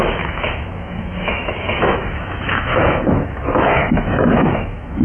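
Marker writing on a whiteboard: a string of short, irregular scratching strokes as letters are drawn, coming thicker in the second half.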